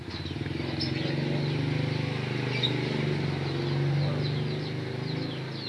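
A motor vehicle engine running steadily, swelling up over the first second and fading near the end as it goes by, with birds chirping faintly over it.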